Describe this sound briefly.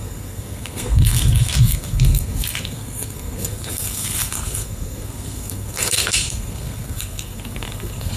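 A rubber balloon full of pink slime glue being squeezed and handled: scattered crinkling and rubbing noises.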